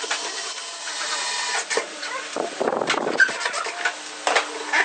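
Cordless drill driving a long bolt into wood, its motor running for about two seconds and then cutting off sharply. After that come scattered knocks and rubbing from handling the wooden work.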